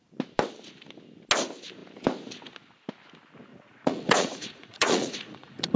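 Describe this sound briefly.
Rifle shots from several F-Class shooters on a firing line: about ten sharp reports at irregular intervals, a few close together, each trailing a short echo.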